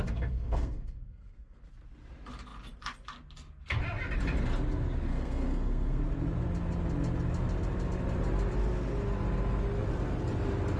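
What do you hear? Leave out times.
Minneapolis-Moline A4T-1600 tractor engine being started.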